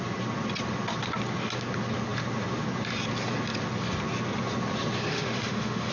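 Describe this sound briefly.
Scattered light clicks and rattles from the plastic ball-jointed legs of a flexible tripod as they are bent by hand, over a steady low hum.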